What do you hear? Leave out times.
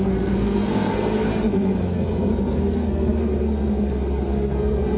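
Super Pro race truck's engine heard from inside the cockpit at racing speed, running hard and steady.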